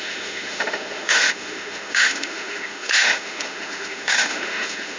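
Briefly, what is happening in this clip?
Moulding sand being scooped from a sand bin with a metal hand trowel and dropped into a wooden moulding flask.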